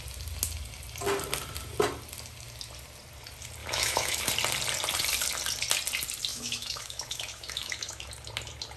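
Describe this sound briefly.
Hot oil sizzling steadily as food deep-fries in a steel kadai.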